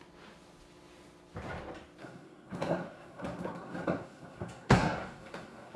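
Several short rustling and handling noises, then one sharp bang of a door being shut about four and a half seconds in.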